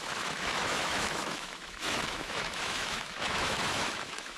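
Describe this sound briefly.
Boots crunching and trampling snow, mixed with tent fabric rustling and crinkling as the tent is spread out on the snow.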